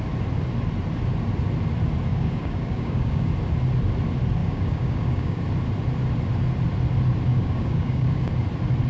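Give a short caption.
Car driving at a steady speed, heard from inside the cabin: a continuous low rumble of engine and tyre noise.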